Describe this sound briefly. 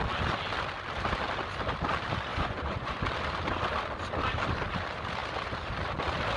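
Steady wind buffeting the microphone over ocean surf breaking against lava rocks, a continuous rushing noise with a gusty low rumble.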